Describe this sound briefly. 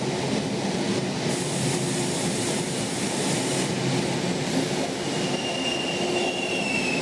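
Taiwan Railways E1000 push-pull express train running into an underground station, a steady, echoing rumble of wheels and running gear.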